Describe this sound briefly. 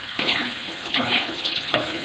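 Sliced jengkol frying in chili sambal in a metal wok, with a steady sizzle while a metal spatula stirs and scrapes against the pan in irregular strokes.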